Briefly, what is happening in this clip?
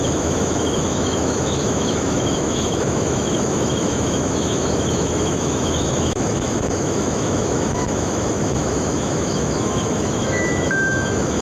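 Steady, dense chorus of crickets and other insects, with a pulsing chirr under a continuous high whine, over the low rush of a river.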